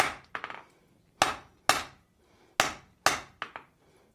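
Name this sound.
blacksmith hammer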